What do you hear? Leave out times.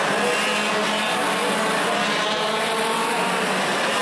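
Several 125cc two-stroke TAG kart engines running at racing speed as the karts pass, their overlapping high-pitched notes shifting up and down in pitch as the drivers accelerate and lift.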